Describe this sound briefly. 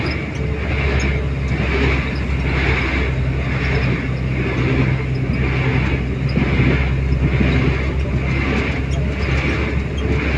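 A road vehicle's engine and tyres running steadily, heard from inside the cabin as a constant low drone.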